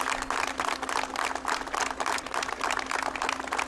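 Audience applauding: many hands clapping in a dense, even patter.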